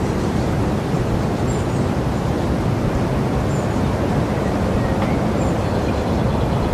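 Steady rushing outdoor background noise, with faint, short, high-pitched bird chirps repeating every second or two.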